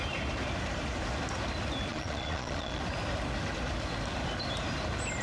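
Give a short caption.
Shallow river flowing steadily over stones, with soft, high peeps from ducklings and a few bursts of rapid, high trilling calls from small birds.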